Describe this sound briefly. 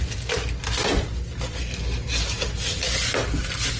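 Cardboard box and packing being pulled and torn open by hand: soft crinkling and rustling broken by a dozen or so irregular sharp snaps and clicks.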